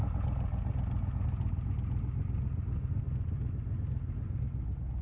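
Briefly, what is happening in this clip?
Backdraft Racing Cobra's 427 V8 with eight-stack injection idling steadily.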